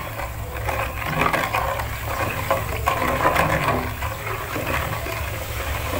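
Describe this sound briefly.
A wooden spoon stirring lemon juice in a plastic bowl as granulated sugar is poured in, the liquid swishing unevenly.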